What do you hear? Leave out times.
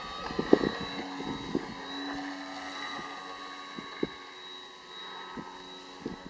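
Electric motor and propeller of a scratch-built foam RC plane whining steadily in flight, the pitch wavering slightly.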